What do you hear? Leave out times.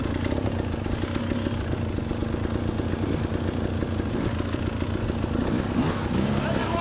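Dual-sport motorcycle engine revving up and down over and over under load in deep mud, its pitch rising and falling.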